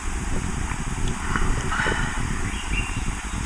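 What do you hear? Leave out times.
A man sipping hot pine-needle tea from a metal camp cup, with a steady low rush of breeze on the microphone.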